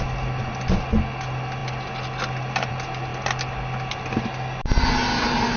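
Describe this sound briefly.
Steady hum and faint hiss of a small gas soldering torch at work on a bronze model, with light clicks and taps of metal tools.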